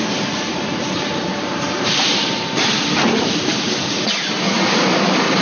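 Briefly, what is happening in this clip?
EPP foam moulding machine running: a steady machine hum and hiss broken by a string of short, loud hisses of venting steam.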